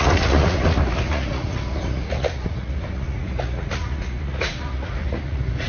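An engine running at a low, uneven idle, with a few sharp cracks and knocks now and then.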